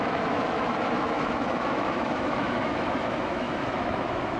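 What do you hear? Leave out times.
Royal Navy Westland Sea King rescue helicopter flying past.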